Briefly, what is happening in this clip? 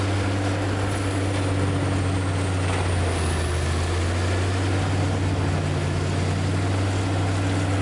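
Prinoth AHWI Raptor 800 tracked forestry mulcher working, its 640 hp diesel engine running with a loud, steady drone while the rotor head grinds stumps and brush.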